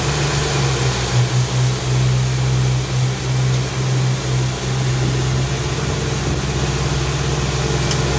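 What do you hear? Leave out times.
Yamaha 250 hp four-stroke outboard engine on a speedboat, running steadily at low speed.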